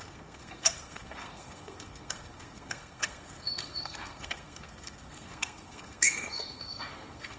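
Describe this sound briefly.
Spark plug socket and extension bar being turned by hand to thread a new spark plug into the cylinder head.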